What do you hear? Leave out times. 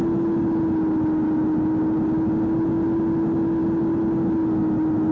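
Small brushless electric motor and pusher propeller of a flying-wing RC plane in cruise, heard from the onboard camera: a steady hum with a hiss of rushing air.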